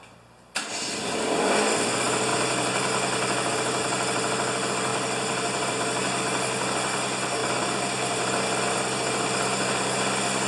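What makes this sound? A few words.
snow thrower engine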